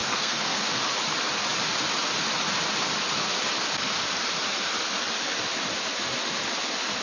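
Water from a fish pond's drain outflow pouring down into a small pool: a loud, steady rushing cascade.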